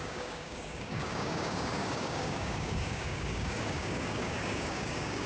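Small waves breaking and washing up on a sandy beach, with wind buffeting the microphone. The wash swells about a second in.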